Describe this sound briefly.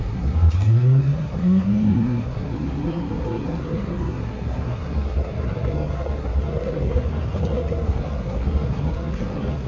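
Yutong E12 battery-electric bus's traction motor whining as the bus pulls away, heard inside the cabin.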